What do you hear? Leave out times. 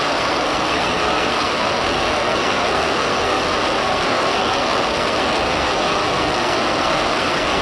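Very loud, steady drone of running engines, the continuous machinery noise of a ship's engine room, with no change through the whole stretch.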